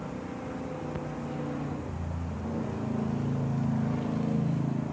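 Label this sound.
motorcycle engine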